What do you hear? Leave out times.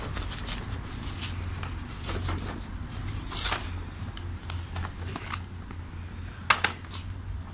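Sheets of paper rustling and crinkling in bursts as a kitten scrambles and plays on them.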